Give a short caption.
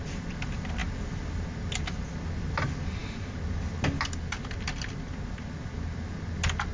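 Typing on a computer keyboard: scattered key clicks in a few short runs, over a low steady background hum.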